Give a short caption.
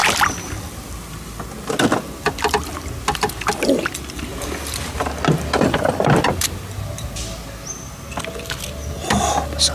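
A hooked fish splashing and thrashing at the water's surface as it is brought to the boat and landed, with irregular sharp splashes.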